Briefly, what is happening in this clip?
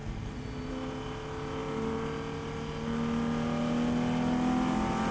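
Racing prototype's engine heard from inside the cockpit under acceleration.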